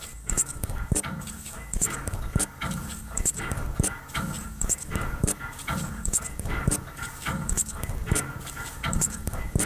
F60 Coal Mining Bridge, clanking
Lichterfeld-Schacksdorf, Germany